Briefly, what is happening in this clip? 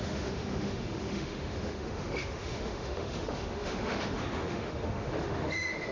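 Freight cars rolling past, a steady rumble and clickety-clack of steel wheels over the rail joints.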